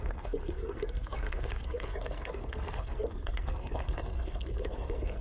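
Shallow river water trickling and lapping, with scattered small splashes and drips.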